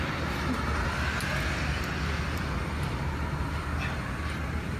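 Steady low outdoor rumble of background noise, with a couple of faint clicks.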